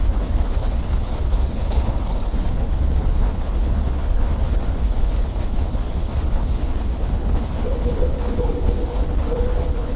dale, Piramida, Slovenia - afternoon quietness
two men approaching slowly from a far, birds, small sounds
Vzhodna Slovenija, Slovenija, 8 April 2013, 17:11